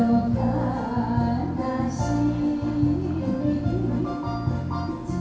Yancheng, Kaohsiung - Community Activity Center